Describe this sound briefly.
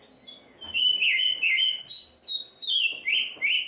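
Black-breasted oriental magpie-robin (kacer hitam) singing: loud runs of rapid, sliding whistled and chattering notes in bursts.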